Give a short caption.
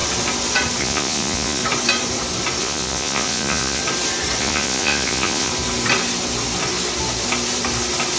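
Platen letterpress running under power while inking up: the form rollers roll across the freshly inked disc with a steady sticky hiss, and the mechanism gives off scattered light clicks.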